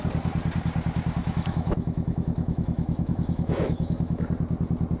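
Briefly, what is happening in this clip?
Kawasaki Z650's parallel-twin engine running at low revs with a steady, rapid low exhaust pulsing while the bike creeps in traffic.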